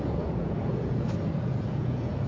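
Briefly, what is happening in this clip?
Motorcycle running at a steady cruising speed: an even engine hum mixed with road and wind noise.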